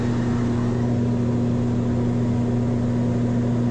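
Twin Pratt & Whitney turboprop engines and propellers of a Cessna Conquest I in cruise, humming steadily inside the cabin. The drone is unchanging, with a strong low tone and a second, higher tone above it.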